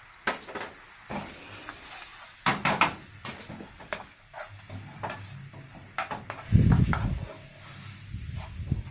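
White plastic spatula stirring a cream sauce with shrimp in a nonstick skillet on low heat: repeated short scraping strokes over a faint sizzle from the pan. Two dull bumps come about halfway through and near the end.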